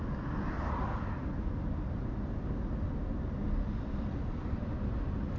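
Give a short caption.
Mercedes-Benz Actros L truck on the move: a steady diesel engine hum and road rumble, with a few brief swells of extra noise now and then.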